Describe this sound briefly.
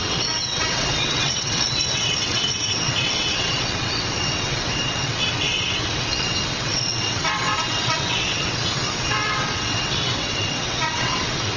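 Dense rush-hour traffic, mostly small motorbike engines with cars and buses among them, making a steady din.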